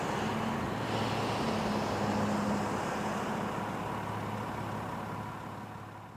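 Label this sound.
engine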